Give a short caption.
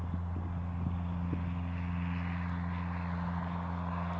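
Cessna 172's piston engine and propeller at take-off power as the plane lifts off and climbs past.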